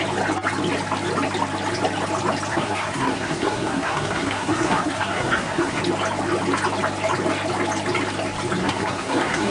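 Aquarium water bubbling and trickling steadily, over a low steady hum.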